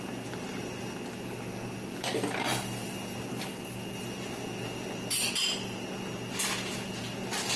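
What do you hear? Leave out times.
A metal fork clinking and scraping against a stainless steel pot while stirring squash blossoms.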